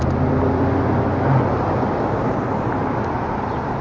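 Car engine and road noise at low speed, a steady low hum heard from inside the car.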